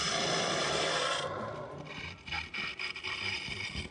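Air and water rushing through a just-opened ball valve as a whole-house carbon filter tank is flushed, with air coming through from the top of the tank. A steady hiss eases after about a second and a half into uneven sputtering.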